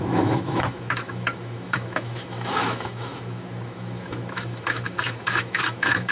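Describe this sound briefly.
Precision screwdriver working tiny screws out of a camera's sheet-metal frame: clusters of light, irregular metallic ticks and clicks as the tip seats and turns, over a low steady hum.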